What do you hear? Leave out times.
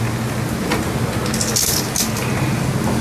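Watercolour brush clinking against a glass water jar and dabbing wet paint on a palette.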